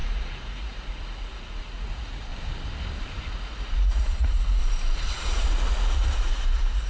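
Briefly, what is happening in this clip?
Wind buffeting the action camera's microphone in a fluttering low rumble, over the rush and fizz of shallow surf washing in and out.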